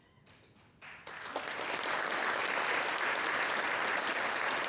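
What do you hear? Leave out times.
Audience applauding.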